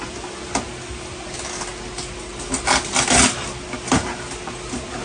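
A wrapped gift box being opened by hand: paper and packaging rustling and tearing, with scattered clicks and knocks from the box. The loudest rustling bursts come about two and a half seconds in, and a sharp one follows about a second later.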